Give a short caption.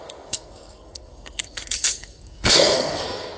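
Sig Sauer P365-series pistol firing.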